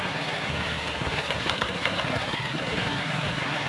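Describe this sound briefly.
A motor vehicle's engine running steadily while driving along a rough gravel track.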